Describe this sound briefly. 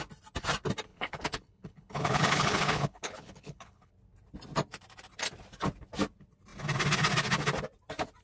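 Metal bench hand plane shaving a thin wooden strip.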